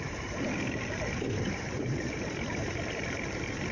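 Massey Ferguson 240 tractor's three-cylinder diesel engine idling steadily.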